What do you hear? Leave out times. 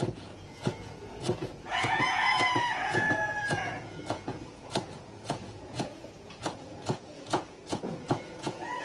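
A kitchen knife chopping celery leaves on a wooden cutting board in quick, regular taps.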